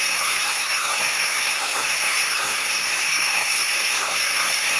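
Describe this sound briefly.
Steady, loud hiss of wind and water rushing past the hull of an F16 catamaran sailing fast, heard from a camera mounted low on the hull.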